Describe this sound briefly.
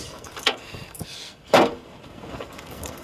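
Metal bracelets, rings and chains jangling and clinking, with light taps on a metal tray, as hands pick apart a cooked fish.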